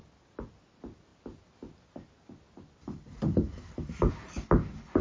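Basketball being dribbled on carpet: a steady run of dull bounces, about two to three a second, that grow louder about three seconds in.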